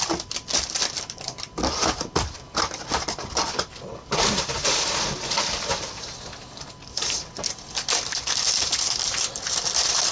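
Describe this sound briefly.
A cardboard hobby box of 2023 Bowman Jumbo baseball cards being opened and its foil-wrapped packs handled and torn open: irregular crinkling and tearing with occasional taps and knocks.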